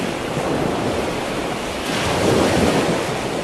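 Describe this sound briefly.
Sea waves washing in and breaking.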